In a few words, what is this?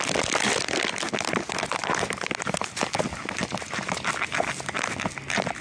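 rustling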